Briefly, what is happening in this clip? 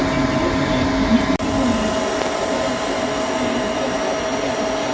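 3D printer running a print: its stepper motors and fans make a steady whirring hum with two steady whining tones and a quick low flutter.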